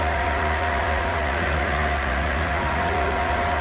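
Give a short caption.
Boat travel lift running steadily: a low engine hum with a whining tone over it that shifts slightly in pitch now and then.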